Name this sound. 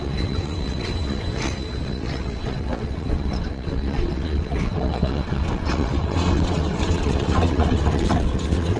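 steam train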